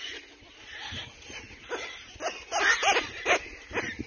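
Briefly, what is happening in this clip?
Little black cormorant chick begging at the nest.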